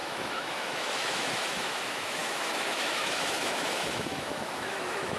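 Small Black Sea waves breaking and washing up a sandy shore, with wind buffeting the microphone. One wave washes in louder about two and a half to three and a half seconds in.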